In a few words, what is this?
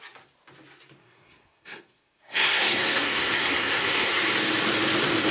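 electric motor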